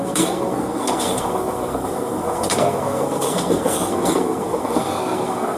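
Metal spatula and steel lid clinking against a metal frying pan, several sharp clinks spread through, over a steady sizzle of food frying.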